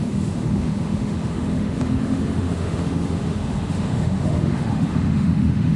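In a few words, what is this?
go-kart engine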